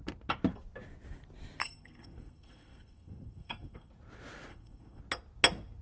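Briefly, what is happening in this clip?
Sharp metal-on-metal taps and clinks with a bright ring, a tool knocking at the bolted inner flange of a GM 4WD truck's front half shaft to break it loose.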